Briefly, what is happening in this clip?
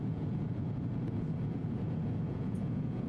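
Steady low cabin noise inside an Airbus A350-900 airliner in flight, heard from a window seat beside the wing-mounted Rolls-Royce Trent XWB turbofan: engine and airflow noise with no change in level.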